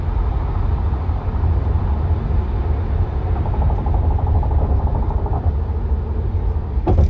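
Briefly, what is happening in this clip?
Steady low road rumble of a car at highway speed, heard from inside the cabin, with a few sharp knocks.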